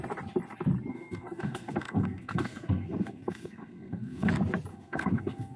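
Irregular soft knocks, thumps and rattles, the loudest cluster about four seconds in.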